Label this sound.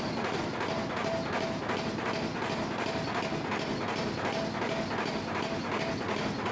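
power hammer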